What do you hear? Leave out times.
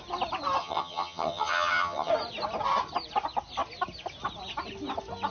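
Chicks peeping constantly: a dense stream of short, falling cheeps.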